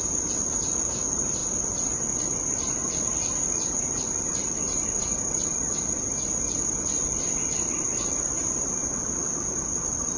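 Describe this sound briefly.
Steady high-pitched insect drone.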